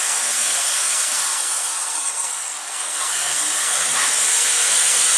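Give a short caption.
Corded electric drill boring holes through a wooden board, its motor whining at high speed.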